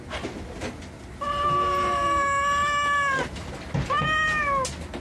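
Domestic cat meowing: one long, drawn-out meow held at a steady pitch for about two seconds, then a sharp click and a shorter meow that falls slightly in pitch.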